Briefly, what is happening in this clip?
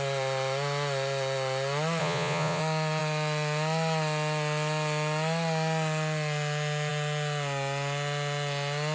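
Two-stroke chainsaw running at full throttle as it cuts through a log.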